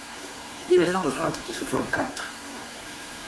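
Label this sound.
speech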